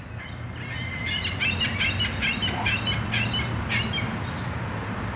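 Birds chirping, many short calls in quick succession for a few seconds, over a low steady rumble.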